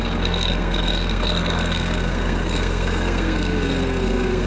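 Riding lawn mower's engine running at a steady speed as the mower drives along.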